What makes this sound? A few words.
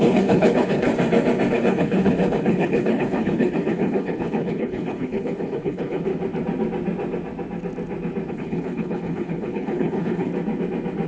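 engine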